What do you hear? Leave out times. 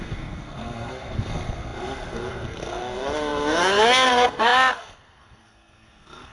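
2003 Arctic Cat Sno Pro snowmobile's F7 two-stroke twin, fitted with a Snow Stuff aftermarket muffler, revving up and down under the throttle.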